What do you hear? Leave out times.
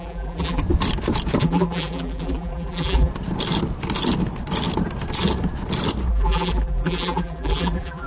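Allen key turning a bolt through a van seat's swivel plate.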